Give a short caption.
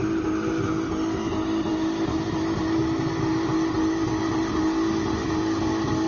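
Turbocharged Lexus IS200 doing a burnout.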